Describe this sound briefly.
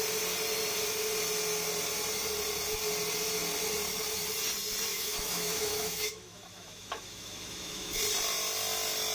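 A circular saw blade on a stone-cutting saw grinding through a block of nephrite jade, a steady whine over the motor's running noise.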